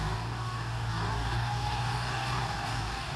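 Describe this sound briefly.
Kubota farm tractor's diesel engine working under load while pushing and grading dirt, the engine note rising and falling as the load changes.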